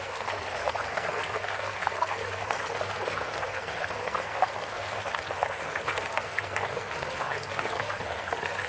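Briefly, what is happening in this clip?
Steady rushing, trickling noise like a flowing stream, unbroken and even in level.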